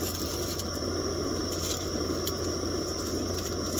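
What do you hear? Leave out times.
A steady, engine-like drone with a low hum, and aluminium foil crinkling now and then as a foil-wrapped piece of food is unwrapped.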